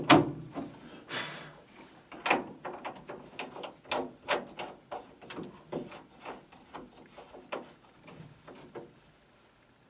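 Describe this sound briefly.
Hand-handling noises from fitting a switch and its spacer into a steel dashboard: irregular clicks, knocks and light rattles of metal and plastic parts and wire connectors.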